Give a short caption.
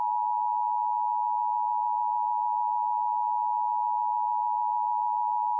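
Emergency Alert System alert tones.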